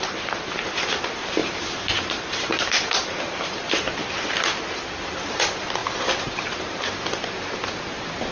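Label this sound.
origami paper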